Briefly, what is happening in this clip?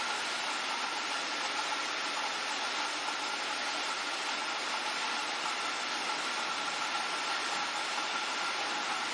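Steady, unbroken din of a running three-piece food can production line, with a faint constant whine over the machinery noise.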